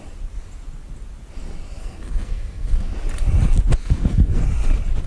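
Footsteps through deep snow with a low wind rumble on the microphone, louder in the second half, and a few sharp clicks, one strong one just before the four-second mark.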